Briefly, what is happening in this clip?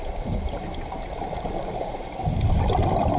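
Muffled underwater noise heard through a camera's waterproof housing: a steady rushing and surging of water.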